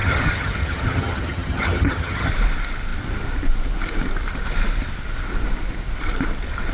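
Sweep-oared rowing boat under way at a steady rate: water running past the hull, with a short knock about every two seconds as each stroke comes round.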